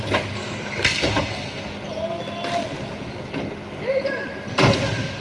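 Ball hockey play: sharp clacks of sticks striking the ball, with a louder bang about five seconds in, over players' voices calling out.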